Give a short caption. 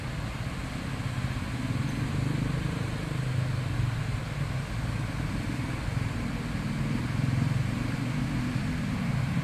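Swollen, fast-flowing floodwater rushing through a river weir.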